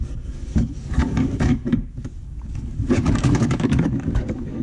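Plastic trunk trim cover being handled and shifted into place, with a run of clicks and scrapes about three seconds in, over a steady low rumble.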